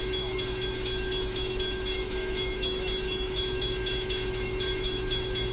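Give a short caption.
A distant coal train approaching but not yet in sight: a steady low drone.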